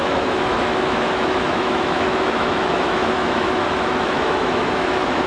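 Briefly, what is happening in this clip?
Train noise at a railway station.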